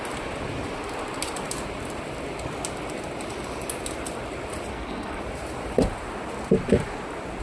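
Wood fire crackling under a hanging pot, with a faint steady hiss and scattered small ticks. A handful of sharper, louder cracks come in the last three seconds, the first the loudest.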